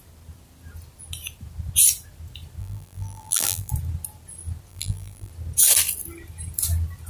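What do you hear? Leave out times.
A knife scraped down a ferrocerium firesteel rod, a series of about nine short, sharp rasping strikes spaced unevenly, throwing sparks into palm-fibre tinder that has not yet caught.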